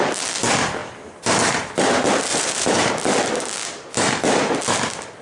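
Weco Fire-Fighter 86-shot fireworks battery firing its finale: shots bursting in quick succession, about two a second, each bang trailing off into the crackle of crackling stars.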